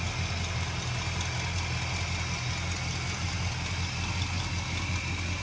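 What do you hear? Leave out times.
1957 Chevrolet Bel Air's V8 engine idling steadily, heard close up from over the open hood.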